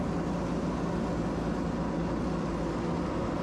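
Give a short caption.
JCB 3DX backhoe loader's diesel engine running steadily while the backhoe arm digs, heard close up from beside the machine.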